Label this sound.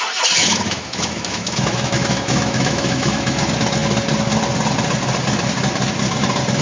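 car engine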